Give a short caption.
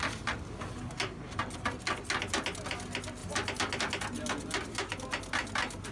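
Two metal spatulas chopping cookies into ice-cream base on a frozen steel pan for Thai rolled ice cream.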